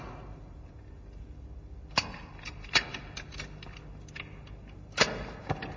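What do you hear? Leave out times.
A lock being worked open with metal tools or keys: about ten sharp metallic clicks and clinks, scattered and irregular, a few ringing briefly, over a low steady hum.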